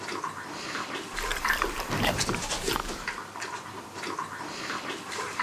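A small pony moving about on a straw-covered floor, with rustling and soft animal noises in short, irregular bursts.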